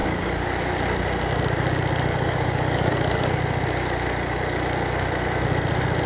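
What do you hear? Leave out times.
A vehicle engine running steadily under way, with a continuous rush of road and wind noise.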